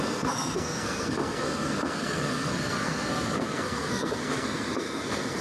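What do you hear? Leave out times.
Steam train of vintage carriages rolling slowly past at close range.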